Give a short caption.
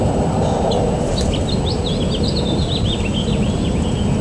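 Songbirds chirping over a loud, steady low rumble of background noise.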